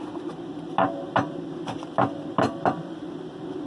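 Tarot cards being handled and the deck knocked on the table as it is gathered up: about six short, sharp taps over three seconds.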